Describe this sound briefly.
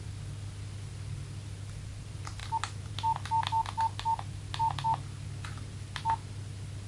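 Nokia 3410 keypad tones: faint, short single-pitch beeps, one for each key press, coming at irregular intervals as the menu keys are pressed, with two quick runs of rapid presses. Faint clicks of the rubber keys go with them.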